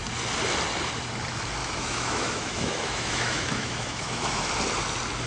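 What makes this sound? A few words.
lake waves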